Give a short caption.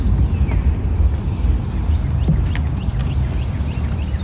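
Outdoor backyard ambience: a steady low rumble with faint, scattered bird chirps and an occasional small click.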